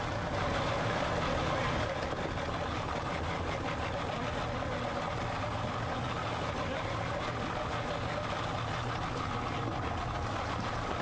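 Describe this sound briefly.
Inshore lifeboat's outboard engine idling steadily while the boat is held against the breakwater.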